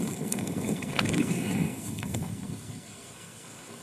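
Kayak paddling: the double-bladed paddle dipping and dripping in the water, with a few sharp splashes over a low wind rumble on the microphone. About three seconds in it cuts to a quiet steady hiss.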